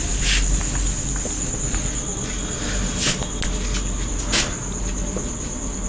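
Duster wiping a whiteboard in a few short swishes, with a single sharp click about three and a half seconds in. A steady high-pitched whine and a low hum run underneath.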